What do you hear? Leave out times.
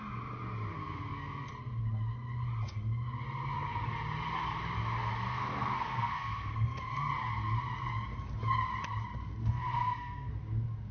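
Vehicle noise heard from inside the cabin.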